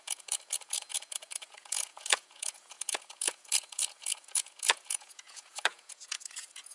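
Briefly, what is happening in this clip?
Socket ratchet clicking in quick runs as it undoes the throttle body's retaining screws, with short pauses between runs.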